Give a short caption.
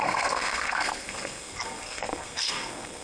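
Hands scooping and splashing in muddy water around the wheel of a stuck ATV, in scattered bursts.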